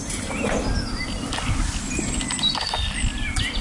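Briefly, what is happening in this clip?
Outdoor farm ambience of small birds chirping and twittering, with scattered sharp clicks and a steady low hum underneath.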